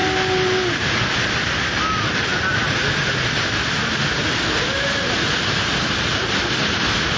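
Steady rush of a waterfall's water pouring over rocks, with a few brief shouts from people in the water; one held call ends about half a second in.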